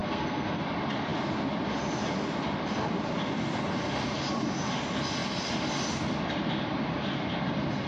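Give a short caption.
Moskva-2020 metro train running between stations, heard from inside the car: a steady, loud rumble of wheels and motors on the rails.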